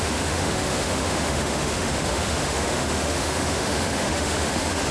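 Steady rushing noise on the open deck of a cruise ship under way, from wind and the churning sea of the wake, with a deep rumble underneath.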